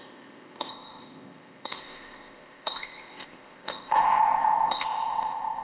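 Sharp clicks about once a second, each with a brief high ring. About three and a half seconds in, a louder strike rings on as a steady tone that slowly fades.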